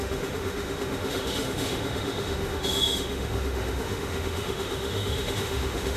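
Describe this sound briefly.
Belt-driven 5 HP twin-piston air compressor, driven by a 3 HP single-phase electric motor, running steadily on a test run and growing gradually louder. Short high-pitched tones come now and then.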